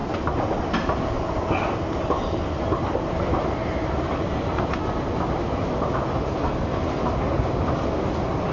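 Subway station escalator running: a steady mechanical rumble and hum with an occasional sharp clack.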